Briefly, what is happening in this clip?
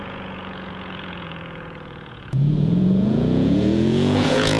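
Mercedes SLK55 AMG's 5.5-litre V8 through a custom stainless steel valved exhaust with the valves open.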